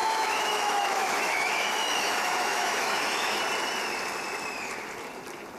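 Audience applauding in a large hall, the clapping slowly dying away to almost nothing near the end.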